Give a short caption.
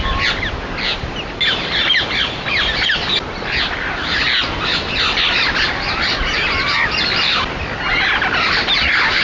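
Many small birds chirping and twittering in a dense, continuous chorus.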